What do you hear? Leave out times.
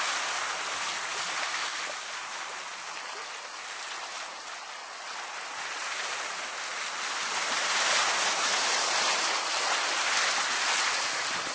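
Sea surf washing against a rocky shore.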